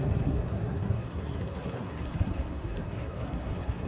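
Steady low rumble of an airport belt loader running, its conveyor carrying wooden crates down from an aircraft's cargo hold. There is a short knock at the start, and a faint steady high whine joins about halfway through.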